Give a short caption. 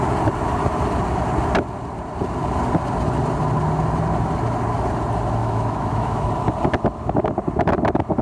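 Moving car heard from inside the cabin: steady engine and road noise.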